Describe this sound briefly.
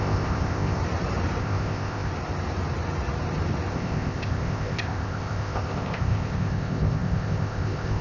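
Heavy rotator tow truck's diesel engine running under load as it lifts an overturned roll-off truck upright.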